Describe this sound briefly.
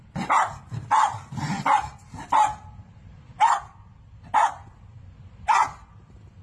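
Schnauzers barking.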